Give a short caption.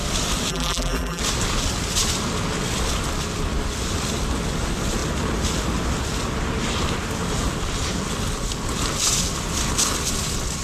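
Wind rushing over the microphone of a rider on a KingSong S22 electric unicycle, with a faint whine from the unicycle's electric motor that comes and goes.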